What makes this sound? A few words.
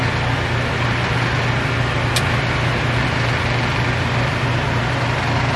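mechanical hum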